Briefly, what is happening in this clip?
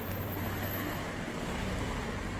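A motor vehicle's engine running close by.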